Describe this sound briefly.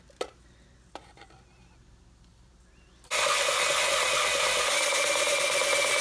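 A drill spinning a 3/4 inch hole saw through the black plastic rear cover of a Porsche Boxster headlight.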